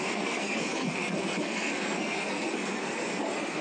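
Moving train heard from inside the carriage at an open meshed window: a steady, loud running noise of wheels and rolling stock.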